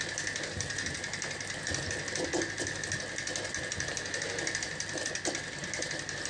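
Jaxon Saltuna saltwater spinning reel being cranked steadily, winding a heavily twisted test line onto its spool. Its gears give a faint, fast and even ticking.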